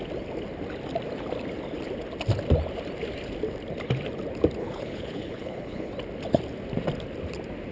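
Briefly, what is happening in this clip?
Kayak being paddled on flat water: a steady, muffled swish and lapping of water around the hull and paddle.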